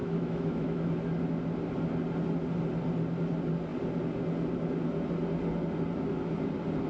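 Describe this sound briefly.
Matterhorn Gotthard Bahn electric cog-railway train running on the rack section: a steady, loud drone of the drive motors and cogwheel gearing with rail noise, holding a constant pitch.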